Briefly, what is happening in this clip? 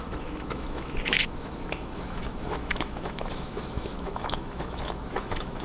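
A person biting into and chewing a sandwich on soft gluten-free bread, picked up close by a clip-on microphone: a steady run of small wet mouth clicks and crunches.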